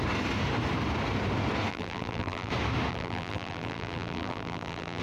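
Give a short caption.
Passenger train pulling into a station.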